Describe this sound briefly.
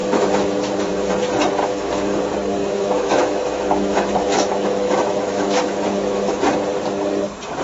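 Hoover Optima OPH714D washing machine in its main wash, the drum tumbling the wet load: a steady motor hum with irregular soft knocks from the clothes.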